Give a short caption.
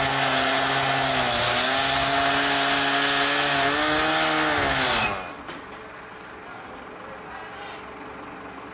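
Petrol-engined cut-off saw cutting through the metal of a bomber's wing, its engine pitch dipping under load and rising again over and over.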